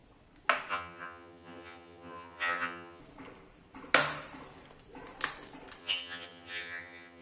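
Sharp clinks and knocks of glass bowls being set down and handled on a marble countertop, the loudest about halfway through, followed by several lighter taps.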